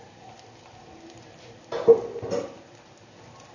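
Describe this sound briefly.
A potato ring deep-frying in hot oil.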